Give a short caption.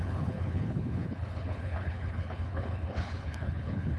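Stainless-steel coaches of a departing VIA Rail passenger train rolling away on the rails: a steady low rumble of wheels with a few sharp clicks, slowly getting quieter as the train draws off.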